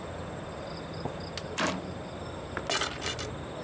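A recurve bow is shot: one sharp, loud snap of the string and limbs at release, about two seconds in. About a second later comes a quick cluster of several sharper, quieter clacks.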